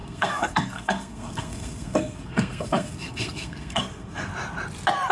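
Close-up eating sounds of a person chewing spicy braised octopus: wet mouth smacks and chewing, with a few short coughs in between.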